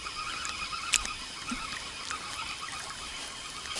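Spinning reel being wound in to bring a hooked roach to shore: a steady fine whirring whine from the reel's gears, with a few sharp clicks.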